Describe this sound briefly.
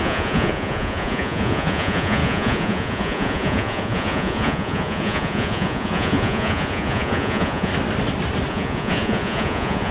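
Intermodal container freight train's flat wagons rolling past, with a steady rumble and the wheels clicking over the rail joints. The noise eases a little late on as the last wagons go by.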